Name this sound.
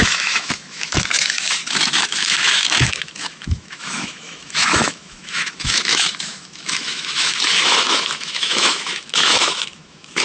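paper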